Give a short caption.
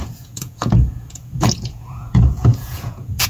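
Several short spritzes from a Mario Badescu facial mist pump-spray bottle, each a quick, sudden sound, mixed with small knocks from the bottle being handled.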